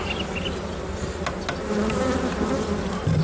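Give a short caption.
Buckfast honeybees buzzing steadily around an open hive.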